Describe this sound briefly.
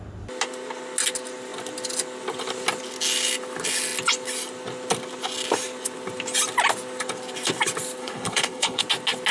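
Metal clicks and clinks from handling a motorcycle wheel on a manual tyre-changer stand.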